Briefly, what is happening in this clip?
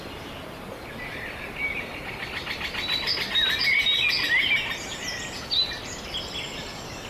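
Songbirds chirping and singing, several calls overlapping.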